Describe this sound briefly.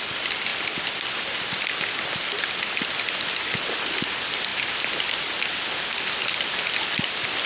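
Wet snow falling on the dry reeds, leaves and water of a wetland.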